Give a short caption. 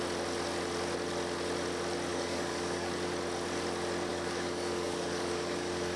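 1963 Lincoln SA-200 engine-driven welder, its four-cylinder Continental gasoline engine running steadily under welding load, with the steady hiss of a stick-welding arc burning 3/16-inch 7024 Jet-Rods. The engine holds its speed without bogging down or missing, the sign of a healthy machine on high range.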